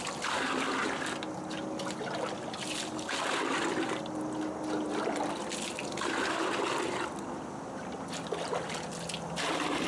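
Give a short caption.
Thick muddy slurry of finely ground ore slimes scooped up in a small container and poured back into plastic buckets, splashing and gurgling in several separate pours, as the slimes are thinned with water so they flow like a liquid.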